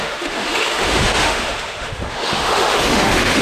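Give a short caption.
Sea water rushing and splashing along the hull of a moving sailboat, with wind buffeting the microphone.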